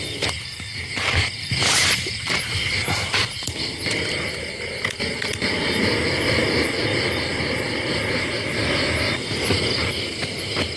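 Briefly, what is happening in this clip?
Crickets and other insects chirring steadily in a night chorus, with a few sharp clicks and some faint low noises mixed in.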